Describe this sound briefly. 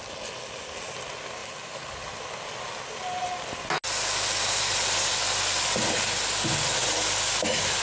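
Onion-and-egg bastilla filling sizzling in a pot as a wooden spatula stirs it, with a few short knocks and scrapes of the spatula against the pot.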